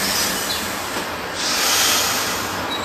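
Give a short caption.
Steady outdoor background noise.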